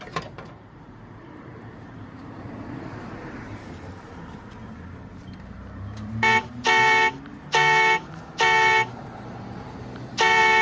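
A car horn honking: four short blasts from just past halfway, then a longer blast near the end, over the sound of a car driving past.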